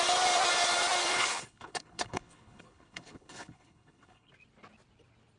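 Handheld router cutting plywood: a loud, steady whine with cutting noise that shuts off under one and a half seconds in. Then comes a run of short knocks and clatters as the board and straightedge are handled.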